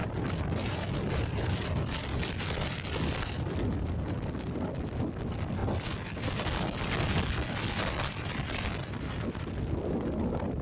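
Strong wind buffeting the microphone: a loud, steady rush of noise, heaviest in the low end, swelling and easing a little with the gusts.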